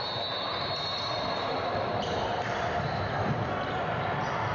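Basketball game in a gym: the ball bouncing and short high squeaks, like sneakers on the court, over a steady loud din of the hall.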